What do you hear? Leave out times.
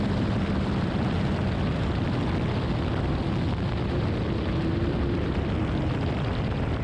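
Onboard sound of an off-road rally vehicle driven hard on a gravel stage: the engine runs at high revs, its pitch rising and falling several times as the driver accelerates and lifts, over constant loud wind and gravel road noise.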